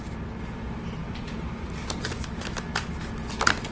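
Tarot cards being shuffled by hand: quiet, scattered card flicks and riffles, thickening in the second half, with one sharper snap near the end.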